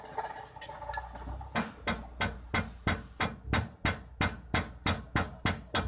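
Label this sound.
hammer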